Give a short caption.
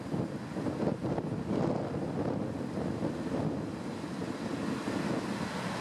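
Heavy ocean surf breaking and rushing around rocks, a continuous surging roar that swells and ebbs, mixed with gusting wind buffeting the microphone.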